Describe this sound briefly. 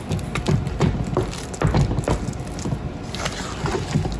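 Wooden spoon stirring thick mashed potatoes in a metal pot, with irregular soft knocks and squelches as the spoon works the mash and strikes the pot.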